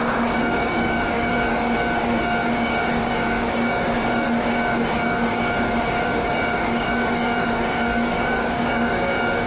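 Railway station platform hum: a steady electrical drone made up of several fixed tones, one higher tone pulsing gently, over a low background rumble.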